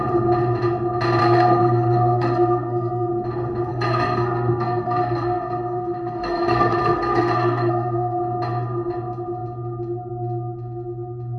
pont de Précy-sur-Oise, Pl. de la Gare, Précy-sur-Oise, France - Pont de Précy 3
Vibration of the adjacent pedestrian footbridge at the passage of cars on the bridge, recorded with Zoom H5+AKG C411.
Hauts-de-France, France métropolitaine, France, 7 January 2022, 18:38